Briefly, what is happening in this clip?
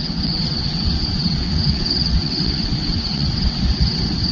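Steady, high-pitched insect chorus that keeps on at two pitches, over a low rumble.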